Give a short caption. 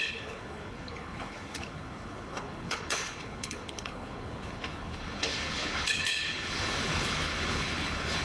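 Sharp metallic cracks and clinks, about a dozen scattered through, from a tall 12-point socket and extension on a Toyota 3S-FE engine's cylinder head bolts as the bolts are broken loose.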